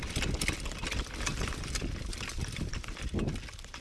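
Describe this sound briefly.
Mountain bike riding fast down a leafy dirt trail: tyres rolling over dirt and leaves and the bike clattering over bumps, over a constant low rumble of wind on the camera microphone.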